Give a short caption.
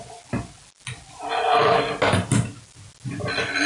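Plastic K'nex construction pieces knocking and clattering against each other and a wooden tabletop as a large built model is handled and turned, with several sharp knocks.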